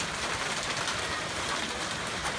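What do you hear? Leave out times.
Hail pelting down hard with rain: a steady hiss dotted with many sharp ticks of hailstones striking hard surfaces.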